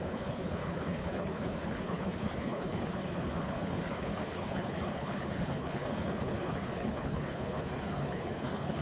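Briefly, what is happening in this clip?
Airliner jet engines running at taxi power: a steady rumble with a low hum underneath that holds level throughout.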